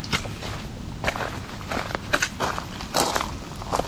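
A hiker's footsteps on a dirt trail, about two steps a second, over a low rumble.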